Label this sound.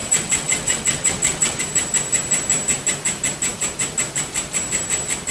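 3D pen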